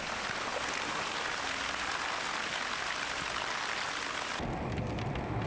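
A truck driving on a rain-soaked dirt trail, heard through an open window: a loud, steady hiss of wind, rain and wet tyres. About four and a half seconds in it cuts abruptly to the low rumble of engine and road inside the cab.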